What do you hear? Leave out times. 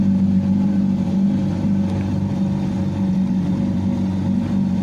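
Evinrude Fastwin two-stroke outboard motor running steadily.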